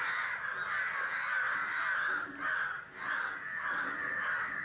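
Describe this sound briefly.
A large flock of crows cawing without a break, many harsh calls overlapping at once. This is the alarm-calling crows raise when they gather over a fallen, injured crow.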